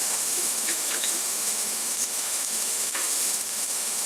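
Chopped onions, garlic, ginger and green chillies sizzling steadily in hot oil in a non-stick pan, with a few light clicks now and then.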